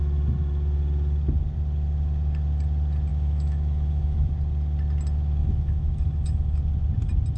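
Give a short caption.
Compact excavator's diesel engine running under hydraulic load while the machine lifts with its bucket.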